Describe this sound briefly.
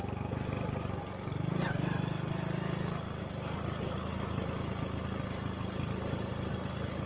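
1993 Honda Astrea Grand's small four-stroke single-cylinder engine running under way, heard from the rider's seat.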